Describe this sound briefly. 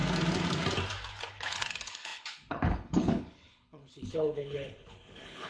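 Copper pipe being cut with a handheld pipe cutter turned around it.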